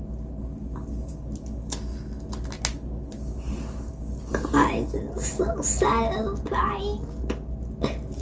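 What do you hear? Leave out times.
A clear peel-off face mask being slowly pulled off the skin, with faint, scattered crackles and tearing as the dried film comes away. Soft murmured vocal sounds come now and then between the crackles.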